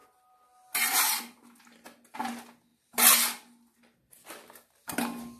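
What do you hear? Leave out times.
Small hand trowel scooping and scraping soil off a large hammered metal tray in a series of short strokes, the tray ringing faintly under several of them.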